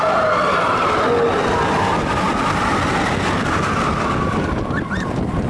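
Steel roller coaster train racing along its track: a loud, steady rush of wheel noise and wind, with riders screaming over it for the first couple of seconds before the screams die away.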